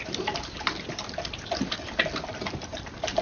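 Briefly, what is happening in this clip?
A toy poodle and a golden retriever eating from bowls: faint, irregular wet smacking, licking and chewing clicks throughout.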